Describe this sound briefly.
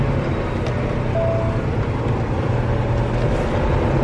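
Semi-truck diesel engine running at low speed, heard from inside the cab as the truck rolls slowly. The engine note swells and eases a few times.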